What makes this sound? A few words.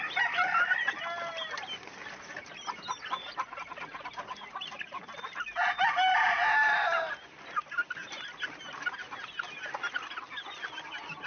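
rooster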